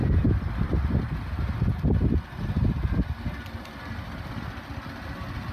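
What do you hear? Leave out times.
Wind buffeting the microphone in uneven gusts, with handling rumble.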